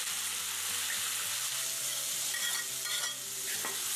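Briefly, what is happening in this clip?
Rabbit meat frying in hot oil in a large wok: a loud, even sizzle from the first moment as the meat goes in, stirred with a metal spoon. Later, with chopped dried chillies in the wok.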